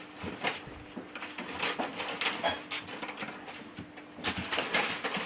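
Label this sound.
plastic bag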